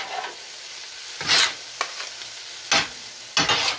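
Two metal spatulas scraping and chopping through chili on a hot Steelmade flat-top steel griddle, a stroke every second or so, over a steady sizzle.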